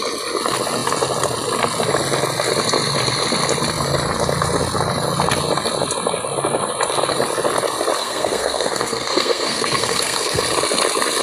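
Water boiling in a steamer pot: a steady bubbling hiss full of small pops and crackles.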